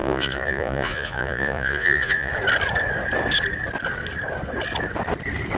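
Wind buffeting a camera mounted on a flying kite, with a steady high whine that wavers slightly in pitch and irregular clicks and knocks as the shaking kite rattles the camera.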